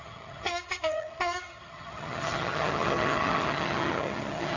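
EWS class 66 diesel locomotive sounding its two-tone horn in three short blasts about a second in, the middle one at a different pitch. Its engine and a train of container wagons then pass close and loud, the rumble rising and holding.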